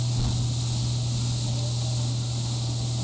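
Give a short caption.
Motorboat running steadily at speed.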